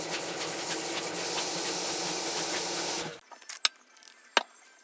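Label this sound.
water splashing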